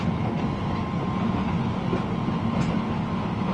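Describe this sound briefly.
Electric freight locomotive and a string of tank wagons rolling slowly past, with a steady rolling hum and wheels clicking over the rail joints.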